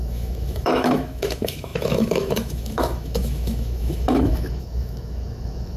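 A bowl and plastic bottles being handled and set down on a table: a handful of knocks and clatters, the loudest about a second in and just after four seconds.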